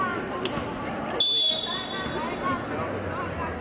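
Volleyball referee's whistle blown once, a single steady shrill note lasting about a second, over the chatter and noise of the arena crowd.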